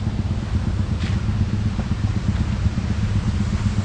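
A steady low motor hum, like an engine running without change, with a few faint ticks.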